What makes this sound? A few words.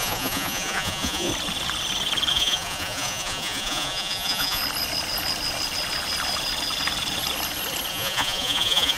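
insects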